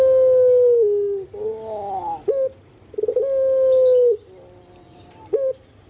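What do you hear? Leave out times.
Barbary dove (puter pelung, Streptopelia risoria) cooing.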